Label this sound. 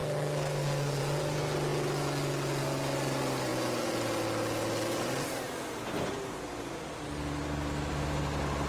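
tractor engine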